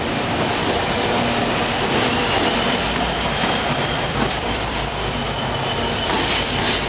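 UTDC bi-level passenger coaches rolling past with a few wheel clicks and a thin high wheel squeal. About two and a half seconds in, the GMD F59PH diesel locomotive pushing at the rear comes alongside, adding a deep steady engine drone.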